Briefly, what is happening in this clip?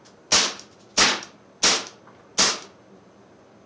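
Umarex Legends M712 CO2 blowback BB pistol firing single shots on semi-auto.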